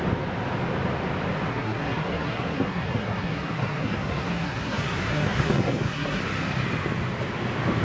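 Steady city road traffic, with one vehicle passing more loudly about five and a half seconds in.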